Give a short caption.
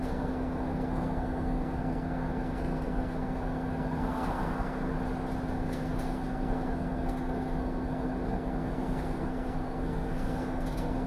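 Replacement engine of an ADL Enviro 400 double-decker bus, heard inside the upper deck, running at a steady, unchanging pitch: a loud, even drone with a strong steady hum.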